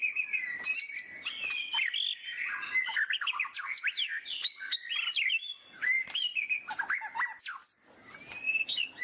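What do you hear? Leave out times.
White-rumped shama (murai batu) singing continuously: a rapid, varied run of whistles, glides and trills, broken by short pauses.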